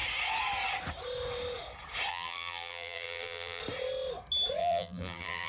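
Radio-controlled hydraulic crawler dozer's electric pump and drive motors whining as it pushes soil with its blade. The pitch rises and falls, and a steadier lower whine holds for a second or so in the middle.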